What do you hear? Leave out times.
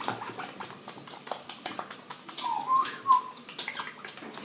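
African grey parrot during its courtship display, making a run of soft clicks and a few short squeaky chirps.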